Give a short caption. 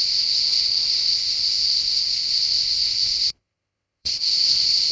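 Steady, loud chorus of summer insects.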